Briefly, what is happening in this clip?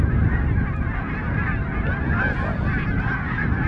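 A large flock of geese flying overhead, a dense continuous chorus of many overlapping honks and calls.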